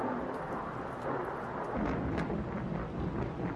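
Thunder from a lightning strike: a sharp crack as it begins, rolling into a rumble that swells again, deeper and crackling, about two seconds in, then dies away near the end.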